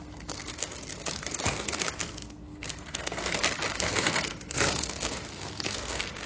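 Plastic jewellery pouches crinkling and rustling as hands pack a necklace away and shuffle through a pile of bagged sets. The crinkling picks up about half a second in, eases briefly near the middle and is busiest just after.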